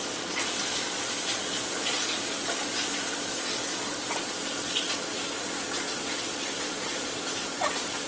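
Steady, even hiss with a faint steady hum beneath it and a few faint short ticks.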